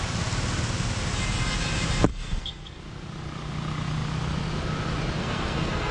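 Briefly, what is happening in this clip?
City road traffic heard from a moving bicycle: a steady low rumble of wind and road noise, with cars and motorcycles passing. A single sharp click late on, after which the sound drops briefly.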